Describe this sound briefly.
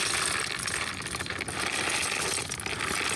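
Loose plastic LEGO bricks pouring out of a cardboard box and clattering onto a growing pile on a cloth mat.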